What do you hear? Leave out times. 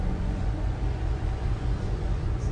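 Steady low drone of a cargo ship's machinery, heard inside the accommodation while the ship is underway, with a few faint steady tones above it.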